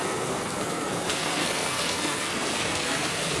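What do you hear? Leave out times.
Heavy rain falling steadily on pavement and standing water, an even hiss that shifts abruptly in tone a few times.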